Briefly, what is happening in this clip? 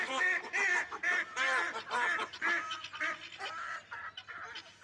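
Farmyard fowl calling: several bouts of loud, rapid, repeated harsh calls, with quieter gaps between the bouts.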